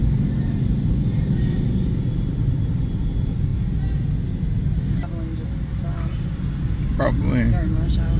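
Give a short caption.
Steady low rumble of a car's engine and surrounding road traffic, heard from inside the car's cabin.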